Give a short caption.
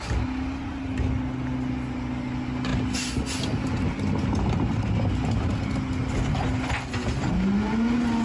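Rear-loader garbage truck running its cart tipper.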